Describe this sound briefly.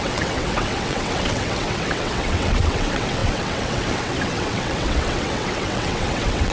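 Small forest stream trickling over stones, a steady soft splashing.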